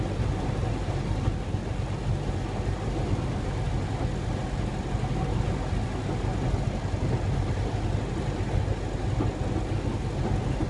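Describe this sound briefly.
Replica NZR Model T Ford railcar under way on the rails, heard from inside its cab: a steady, unbroken engine and running noise with a faint constant whine.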